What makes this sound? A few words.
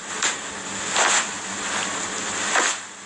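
phone microphone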